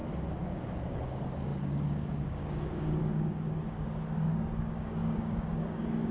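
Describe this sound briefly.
Vehicle engine running while driving slowly.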